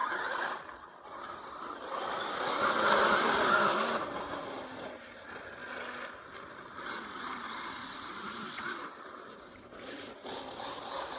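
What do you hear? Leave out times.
Brushless-converted Losi 5ive-T 1/5-scale RC truck running on an 8S Castle 2028 motor and XL2 ESC, its motor, drivetrain and tyres on wet grass rising and falling with the throttle.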